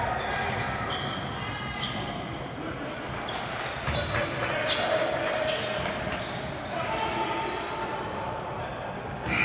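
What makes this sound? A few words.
scoreboard horn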